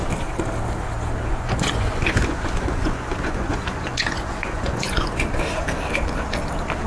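Close-miked chewing and biting of seafood salad pieces such as squid and shrimp, with frequent short wet mouth clicks and smacks. There is a louder bite or smack right at the start.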